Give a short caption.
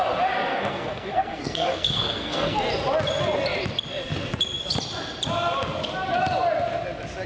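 Indoor basketball game: the ball bouncing on the court, sneakers squeaking in short high chirps, and players and onlookers calling out, all echoing in a large gym.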